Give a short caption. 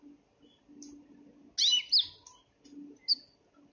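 Black-throated canary singing in short, high, quick phrases.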